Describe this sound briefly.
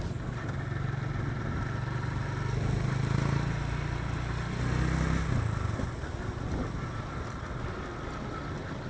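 Motorcycle riding along a road: the engine runs under a steady rush of wind and road noise.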